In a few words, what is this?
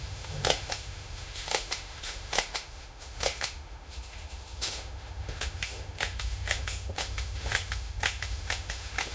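plastic film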